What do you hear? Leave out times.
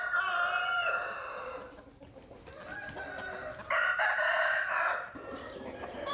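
Several roosters crowing one after another.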